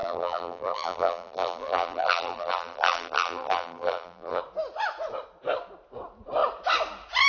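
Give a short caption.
Chimpanzee calling.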